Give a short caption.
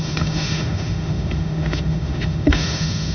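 A small travel iron pushed and pressed over cheesecloth on a board: quiet rubbing with a few knocks as it moves.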